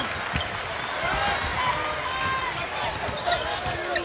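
Courtside game sound of a basketball game in an arena: steady crowd noise, with a ball dribbling and faint short sneaker squeaks on the hardwood floor.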